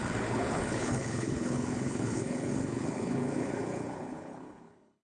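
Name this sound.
traffic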